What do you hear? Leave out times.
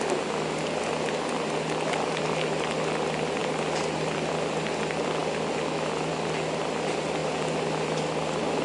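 Kitten purring steadily with its face pressed into a chenille bath mat as it suckles on it, with a few faint clicks.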